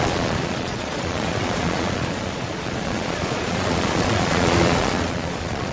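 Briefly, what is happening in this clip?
Heavy rain pouring down, rising and falling.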